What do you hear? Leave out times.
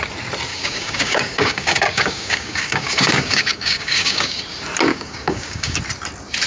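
Irregular clicks, knocks and rattles of plastic parts being handled: a car's fan shroud and coolant hoses being worked loose and pulled out by gloved hands.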